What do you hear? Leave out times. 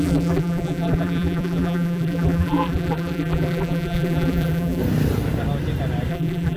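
Motorcycle engines running at low road speed in traffic: a steady engine drone from a scooter riding close behind a motorcycle-sidecar tricycle.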